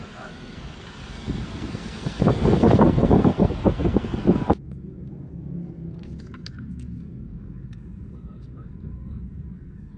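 Wind buffeting the microphone at an open car window, gusting loudest about two and a half to four and a half seconds in and then cutting off suddenly. After that comes the steady low rumble of the moving car heard inside the cabin, with a few faint clicks.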